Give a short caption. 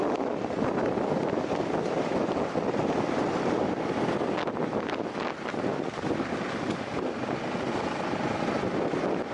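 Steady wind rush on the microphone of a motorcycle moving along a gravel road, mixed with engine and tyre noise.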